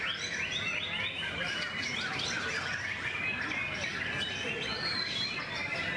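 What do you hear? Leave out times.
Many caged songbirds singing at once in a singing contest, most likely white-rumped shamas (murai batu). Dense, overlapping chirps and whistles keep going without a break.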